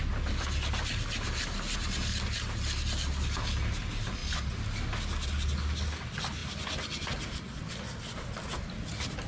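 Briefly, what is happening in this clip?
Brush scrubbing a motorcycle's front brake caliper clean with gasoline.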